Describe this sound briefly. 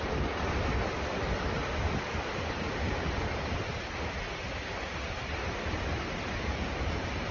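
White-water mountain river, the Reuss, rushing over boulders in a steady, unbroken wash of water noise, with a low rumble underneath.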